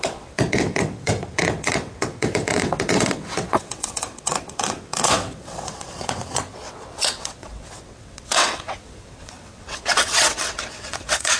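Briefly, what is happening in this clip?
Hobby knife scraping and cutting along the edge of a mold to trim a cured fiberglass-and-epoxy layup: an irregular run of sharp clicks and crackles, with a few louder snaps.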